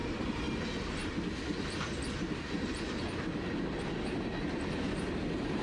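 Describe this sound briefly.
Freight cars of a fast-moving Norfolk Southern freight train rolling past close by: a loud, steady rumble of wheels on rail, with faint short high squeaks now and then.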